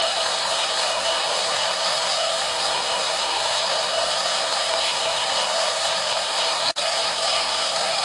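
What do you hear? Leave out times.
Voroly portable car tyre inflator running steadily, its small compressor pumping air into a car tyre through the hose screwed onto the valve.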